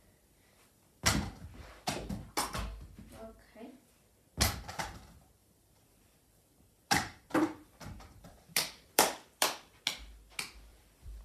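Tennis balls being thrown and bouncing, a series of sharp knocks as they hit the plastic scoop catchers and things around them. There are a few spaced knocks at first, then a quicker run of about ten in the second half.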